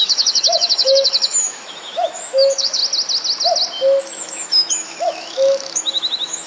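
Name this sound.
cuckoo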